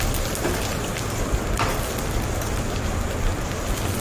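Duck meat frying in hot oil in a pan, a steady sizzle with scattered pops and one sharper click a little under two seconds in.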